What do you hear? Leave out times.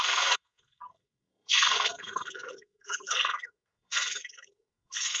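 Quarter-inch bowl gouge cutting into the inside of a spinning wooden bowl on a lathe, undercutting under the rim.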